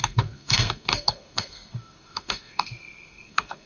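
Keys of a 60% mechanical keyboard being pressed with one finger, giving sharp clacks: a quick run of presses in the first second and a half, then sparser single presses.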